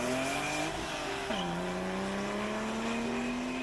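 Porsche 911's flat-six engine accelerating hard away. Its note rises through one gear, drops sharply at an upshift a little under one and a half seconds in, then climbs again more slowly in the next gear.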